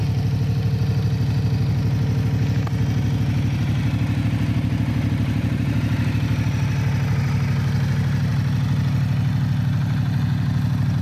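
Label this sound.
motorcycle engine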